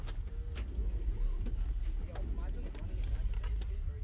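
Low rumble of a passenger van heard from inside its cabin, with a few sharp knocks and clicks.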